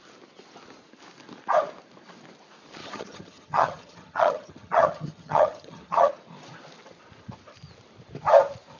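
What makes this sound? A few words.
dog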